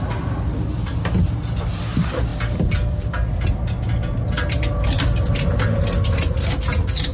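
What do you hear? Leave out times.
Ratchet tie-down strap being cranked tight to hold down a side-by-side's wheel: a few scattered clicks.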